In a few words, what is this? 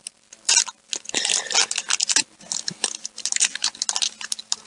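foil wrapper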